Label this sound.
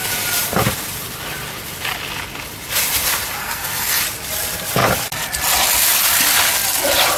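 spoon scraping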